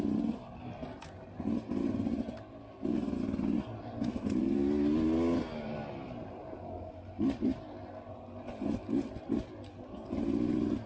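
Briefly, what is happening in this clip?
Dirt bike engine revving up and down in repeated short bursts of throttle, dropping back between surges, as the bike is ridden over rough trail.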